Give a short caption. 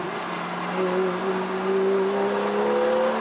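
A Porsche 911 GTS's 3.8-litre flat-six engine, heard from inside the car, pulling hard under acceleration on track.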